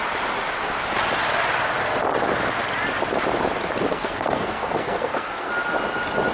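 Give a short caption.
City street traffic.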